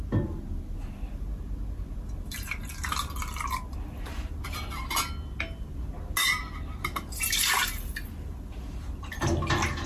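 Hot chicken broth ladled into a stainless steel canning funnel and poured into glass quart jars: several short splashing pours, with one sharp clink of the ladle or funnel against a jar about halfway through, the loudest sound.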